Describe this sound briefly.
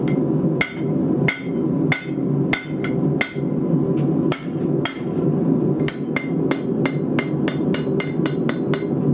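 Hammer blows ringing on a round bar laid across a red-hot steel block on the anvil, driving a groove into the block to form a bottom swage.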